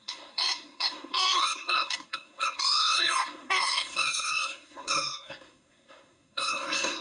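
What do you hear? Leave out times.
Squeaky rubber ball squeaking over and over as a Jack Russell terrier bites and chews it.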